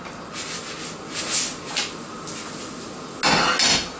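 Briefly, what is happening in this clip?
Scraping in a frying pan as a pancake is worked loose.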